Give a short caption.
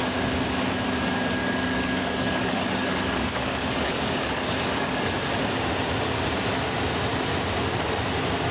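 Steady interior drone of a bus driving at speed on a paved highway, heard inside the cab: engine, tyre and wind noise blended into an even rush with a faint steady hum.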